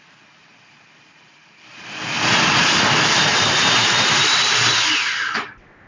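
Electric food processor running, blending a thick pumpkin and almond-butter mixture: it comes in about two seconds in, runs steadily and stops shortly before the end. Heard through a Zoom video call's audio.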